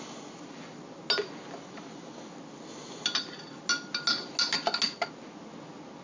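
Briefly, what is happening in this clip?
Metal spoon stirring coffee in a ceramic mug, clinking against the sides.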